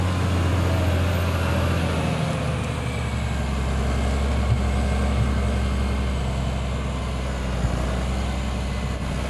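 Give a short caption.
Fendt 936 Vario tractor's diesel engine running steadily under load while pulling a Lemken Juwel 8 reversible plough through the soil. The engine note shifts a couple of times.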